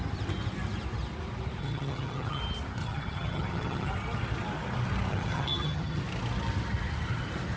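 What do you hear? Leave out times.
Vehicle horns honking.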